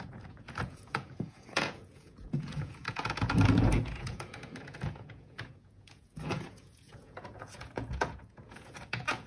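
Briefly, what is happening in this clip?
Irregular plastic clicks, scrapes and taps as a pry tool works the snap-fit tabs of an APC battery cartridge's plastic case open.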